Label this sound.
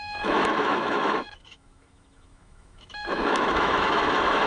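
motor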